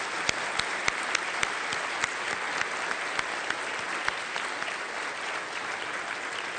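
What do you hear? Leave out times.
Audience applauding: dense clapping that starts at once and slowly fades away.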